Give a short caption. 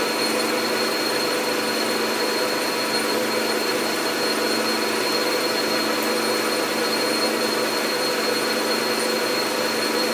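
Metal lathe running through a turning cut on a steel bar with an indexable carbide insert: a steady machine whine of fixed tones over a hiss of cutting noise.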